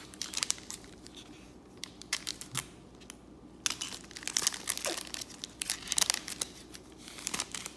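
Foil wrapper of a Panini Select baseball card pack being torn open and crinkled, in irregular crackling bursts that grow busier in the second half.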